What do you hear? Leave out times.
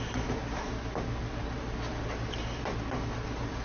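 A spatula clicking and scraping against a skillet as soft scrambled eggs are stirred. It makes a few irregular light clicks.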